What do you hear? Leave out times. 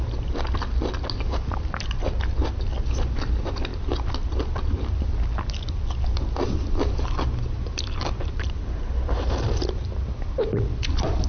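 Close-miked biting and chewing of a crispy hawawshi, a baked flatbread stuffed with spiced minced meat.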